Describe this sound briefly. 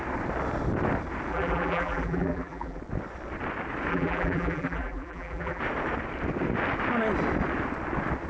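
Wind buffeting the microphone of a camera on a moving bicycle, mixed with the rumble and rattle of the bike's tyres on a rough, patchy tarmac path, with an occasional sharp knock.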